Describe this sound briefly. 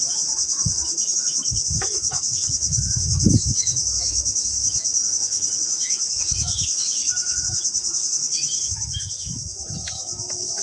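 A steady, high-pitched chorus of insects.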